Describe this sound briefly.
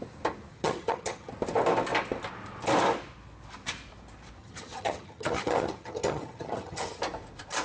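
Irregular metal clicking and scraping, with a few longer scrapes, as push-on fasteners are pried off an underbody heat shield with a hooked pry tool.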